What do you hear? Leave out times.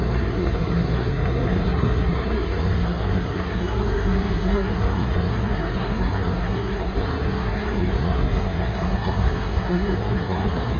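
Steady hum of an aquarium air pump, with a constant low drone and the hiss of bubbles from the air stone.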